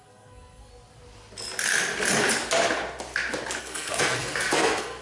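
Clattering and knocking of plastic toys being handled: a burst of about three and a half seconds, starting about one and a half seconds in, with several sharp knocks.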